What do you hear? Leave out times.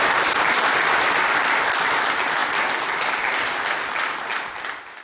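Audience applauding.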